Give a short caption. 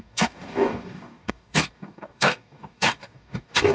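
Brad nailer firing nails into plywood panels as a box is assembled: about twenty sharp shots at uneven intervals, several in quick pairs. After them come fainter knocks over a low steady hum.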